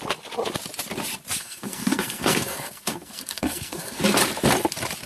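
Handling noise: irregular small clicks, knocks and rustles as a plastic toy motorbike is moved about and set down on a cloth.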